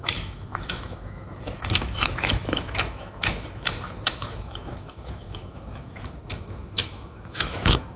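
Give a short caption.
Chewing and biting sounds of people eating mango slices and doughnut: a string of short, irregular mouth clicks and smacks.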